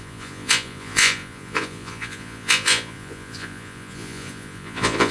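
A handful of sharp plastic clicks and taps, irregularly spaced with the loudest about a second in, from the opened-up HP DeskJet 2130 printer's paper-feed parts being pressed and moved by hand.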